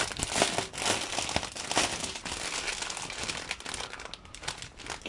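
Crinkling of plastic packaging as the small sealed bags of diamond-painting drills are handled: a dense run of crackles that fades away toward the end.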